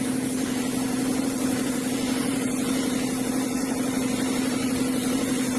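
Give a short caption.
Gravity-feed air spray gun hissing steadily as a top coat is sprayed onto a car fender, over a steady droning machine hum.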